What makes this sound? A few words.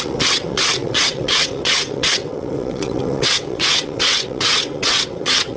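hammer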